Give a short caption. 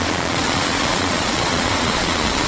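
Shallow stream rushing and splashing over a rocky bed in a steady, even rush.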